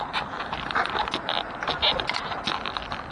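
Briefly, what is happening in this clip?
Handling noise of a camera being set up: irregular sharp clicks, taps and knocks as it is fiddled with on its mount, over a steady background hiss.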